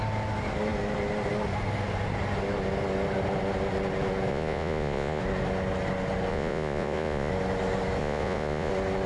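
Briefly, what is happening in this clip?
Yamaha MT-09's three-cylinder engine under way.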